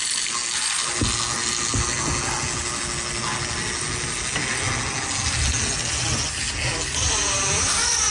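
Radio-controlled rock crawler's small electric motor and gear drivetrain whirring as it crawls over a wooden ladder bridge, with a couple of knocks from the tyres on the wooden rails in the first two seconds. The whirr grows louder and higher near the end.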